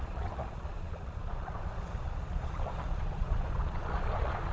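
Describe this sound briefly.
Shoreline ambience: a steady low wind rumble on the microphone.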